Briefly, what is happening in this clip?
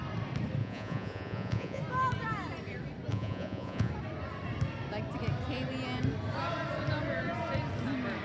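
Basketball bouncing on a hardwood gym floor as players dribble, echoing in the gym.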